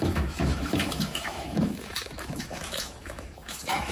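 Close-up mouth sounds of people eating rice and buffalo curry by hand: chewing and irregular wet lip smacks. Near the end comes a louder sip of soup from a bowl.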